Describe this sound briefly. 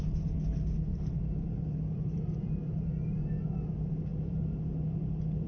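Airliner cabin noise while taxiing after landing.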